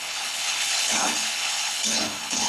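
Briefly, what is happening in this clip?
Metal spatula scraping and knocking against a metal kadhai in irregular clicks while grated beetroot sizzles steadily in ghee. The beetroot is being sautéed until its water cooks off.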